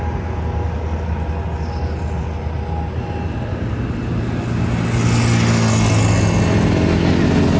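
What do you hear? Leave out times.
ATR 72-500 turboprop airliner flying low overhead on landing approach, its propeller engines droning with a tone that drops in pitch as it passes.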